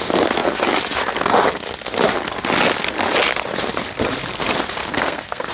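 Footsteps crunching in packed snow, a steady walking rhythm of short crunches about every half second.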